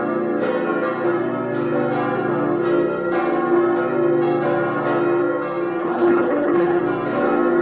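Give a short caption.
Full peal of cast-steel church bells swinging together. Strikes from the different bells overlap in a steady, unbroken stream, and the long ringing tones of the bells sound beneath them.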